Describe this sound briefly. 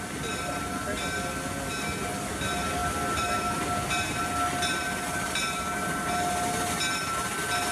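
Small replica Shay geared steam locomotive approaching.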